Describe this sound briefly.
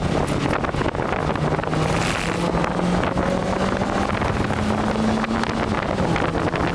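Mazda Miata's four-cylinder engine pulling at track speed, heard from inside the cabin under a loud, steady rush of wind and road noise.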